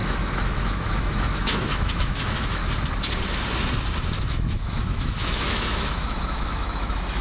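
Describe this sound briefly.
Mack truck's diesel engine running at low revs.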